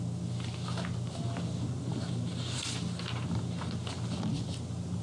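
Steady low hum, with faint scattered rustles and clicks of a textbook's pages being leafed through, and one sharper click about two and a half seconds in.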